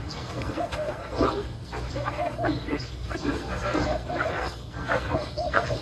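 Animal calls: many short, arching pitched calls repeated several times a second, over a steady low rumble.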